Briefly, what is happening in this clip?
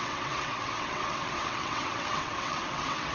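Jonsen SD300-WJS+3D wet deburring machine running, its wide sanding belt and planetary disc brush heads giving a steady whirring noise with a strong high hum.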